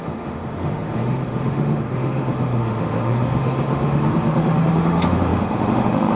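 Scania 164 580's V8 diesel heard from inside the cab, pulling harder from about half a second in, its drone growing steadily louder as the truck closes on the vehicles ahead. A single sharp click near the end.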